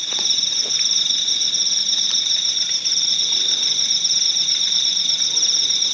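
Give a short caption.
A steady night chorus of crickets trilling: two unbroken high-pitched trills, the higher one with a very fast pulse, and a few faint ticks now and then.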